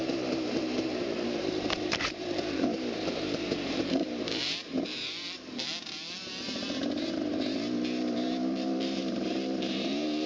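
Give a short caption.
Dirt bike engine running under changing throttle.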